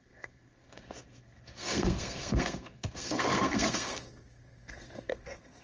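A cardboard model-car box handled and set down on a corrugated shipping carton: two sharp knocks about one and a half seconds in, then about a second of cardboard scraping and rustling as it is slid into place.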